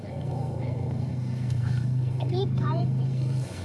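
A motor vehicle's engine running with a steady low hum. It starts about half a second in and stops shortly before the end.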